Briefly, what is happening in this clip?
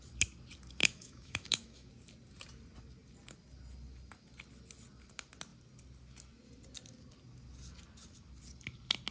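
Dry, brittle flakes crunched and crumbled between the fingers.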